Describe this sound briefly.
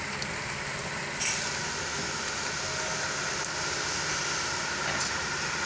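Diesel engine of a Kobelco long-reach excavator running steadily under working load as the arm digs and swings, with a few sharp knocks.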